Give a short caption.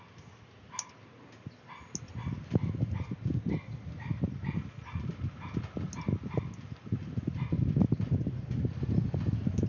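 Pruning shears snipping twigs and leaves off a small-leaved ficus bonsai, a string of sharp clicks with some leaf rustle.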